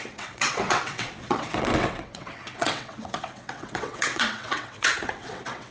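A cardboard bath bomb box being torn open by hand and a plastic-wrapped bath bomb pulled out of it: irregular crackling and rustling of paper and plastic packaging.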